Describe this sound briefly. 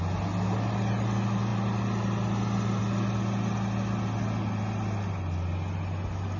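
Wheel loader's diesel engine working under load, revving up and down.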